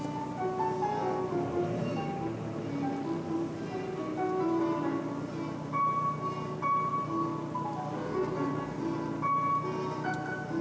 koepenick, orchestra, car window
Berlin, Germany, 26 October 2010